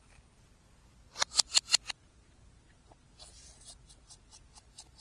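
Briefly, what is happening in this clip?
Pressed makeup powder being scraped out of its compact with a thin tool and crumbling into a glass dish: short scratchy strokes.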